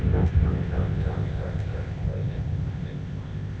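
A vehicle engine idling close by, a steady low rumble that gets louder about a second in.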